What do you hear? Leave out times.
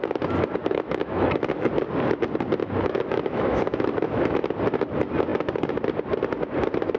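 Fireworks display crackling and popping densely and without letup, from crackling stars and bursts in the air and fountain-like bursts low down.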